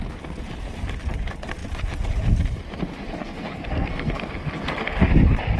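Wind buffeting the camera microphone while a mountain bike rolls over a loose rocky trail, with scattered clicks and rattles from tyres and bike on the stones. Strong gusts about two seconds in and again near the end.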